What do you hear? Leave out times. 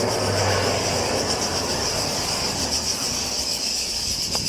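Distant diesel locomotive hauling a short passenger train.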